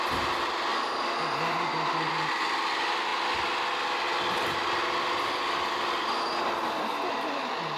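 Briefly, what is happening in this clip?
Farm tractor engine running hard at steady high revs as the tractor, hitched to a trailer, strains with its wheels dug into soft ground.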